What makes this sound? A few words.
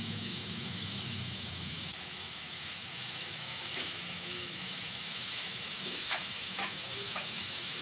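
frying food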